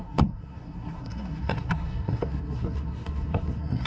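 Screws being hand-driven with a long screwdriver into a kayak bow mount's brackets: a couple of sharp clicks right at the start, then faint scattered clicks and scrapes of the hardware being handled, over a steady low rumble.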